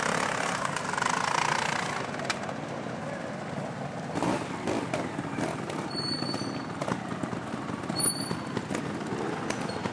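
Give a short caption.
Off-road trials motorcycle engines running and revving at low speed on a steep climb, uneven with many short pops.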